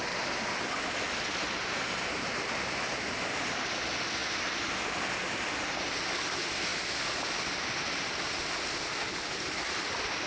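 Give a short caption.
Steady rush of water past a homemade bamboo kayak under way, mixed with wind noise on the microphone.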